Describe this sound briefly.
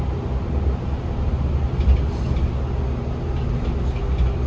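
Yutong E12 battery-electric city bus driving, heard from inside the passenger cabin: a steady low rumble with a constant electric-drive hum. A few short thumps and rattles come through.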